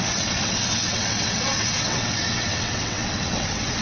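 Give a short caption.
Steam hissing from the Ivatt Class 2MT 2-6-2T tank locomotive 41241, a steady hiss with a low hum under it that slowly fades.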